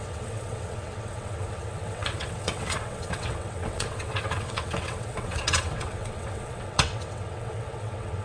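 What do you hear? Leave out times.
Green mussels being stirred in a frying pan with a wooden spatula.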